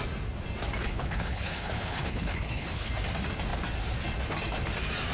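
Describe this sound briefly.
Freight train of boxcars rolling past close by: a steady low rumble of the cars, with irregular clacks of the wheels over the rail joints and a couple of brief high squeals.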